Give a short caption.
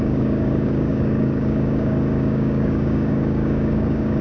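Triumph Scrambler 1200 XC's 1200 cc parallel-twin engine under way, its note climbing slowly as the bike accelerates.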